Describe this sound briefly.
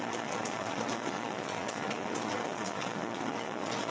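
Steady rain falling, an even hiss with scattered drop ticks, over the low steady hum of a treadmill running.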